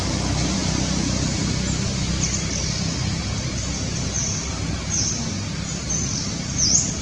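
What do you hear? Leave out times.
Outdoor ambience.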